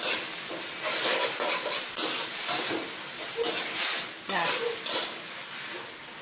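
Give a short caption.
Water spinach and oyster mushrooms stir-frying in a hot wok: steady sizzling of the oil, with a metal spatula scraping and knocking against the wok in quick, irregular strokes.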